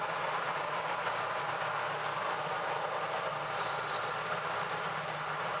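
Steady road and tyre noise of a car driving through a highway tunnel, heard from inside the cabin.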